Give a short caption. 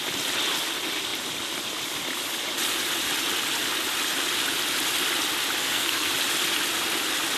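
Whole chickens sizzling steadily in oil and thick masala gravy in a kadai over a wood fire, the gravy bubbling as it fries down.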